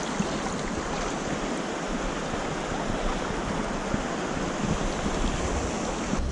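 River current rushing and lapping around a wading angler's legs, close to the microphone. A low steady rumble comes in near the end.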